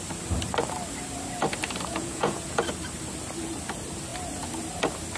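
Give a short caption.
Scattered sharp clicks and knocks, about six in all and irregularly spaced, from an RC rock crawler's tyres and chassis striking and slipping on bare rock as it climbs a steep face.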